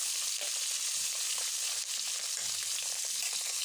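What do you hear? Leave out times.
Two taki fish (spotted snakehead) frying in hot oil in a blackened karahi: a steady sizzling hiss.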